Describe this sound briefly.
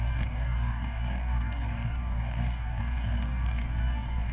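Coleman CT200U mini bike's 196cc single-cylinder four-stroke engine running steadily.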